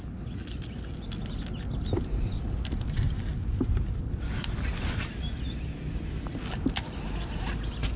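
Low wind rumble on the microphone, with a few scattered sharp clicks and knocks from fishing tackle being handled and a cast being made on a rocky bank.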